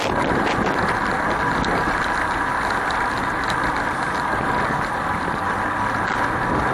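Traffic and road noise heard from a bicycle riding through city streets, with wind on the microphone, steady throughout. A few sharp clicks or knocks break in, most just at the start and two near the end.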